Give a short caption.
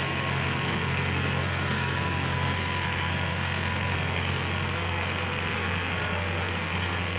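Narrowboat's inboard engine running steadily under way.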